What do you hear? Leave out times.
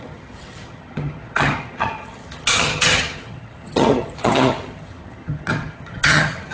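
Aluminium LED grow-light bars being set into the red plastic mounting clips on the light's aluminium housing: about a dozen sharp clicks and knocks at irregular intervals.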